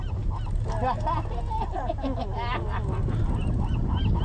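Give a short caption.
Steady low drone of the fishing boat's engine.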